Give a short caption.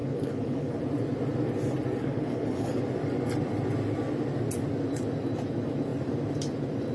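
Light clinks of wooden chopsticks against a ceramic plate and bowl, a few scattered taps, over a steady low background hum.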